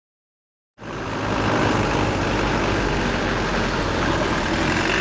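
Mercedes-Benz Sprinter van's engine running steadily as the van drives slowly along a dirt road, coming in suddenly about a second in.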